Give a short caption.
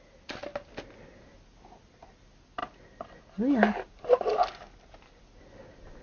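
A turkey tom gobbling.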